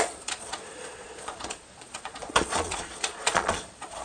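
Rustling and scattered light clicks of heater wires and a rubber grommet being handled and fed through a hole in a tumble dryer's sheet-metal back panel, busier in the second half.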